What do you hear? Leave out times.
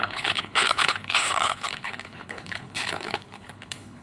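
Card 3D puzzle pieces being pushed and slotted together by hand.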